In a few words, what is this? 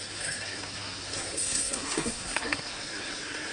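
mains hum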